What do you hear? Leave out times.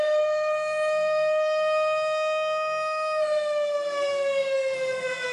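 Firehouse siren alerting for a fire call, sounding a slow wail. It rises in pitch, holds, falls.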